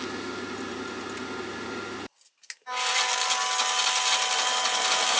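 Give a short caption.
Metal lathe drilling into a spinning metal workpiece: a loud, steady cutting noise with the machine's hum.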